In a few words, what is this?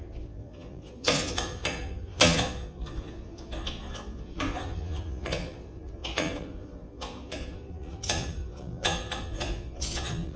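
ratchet wrench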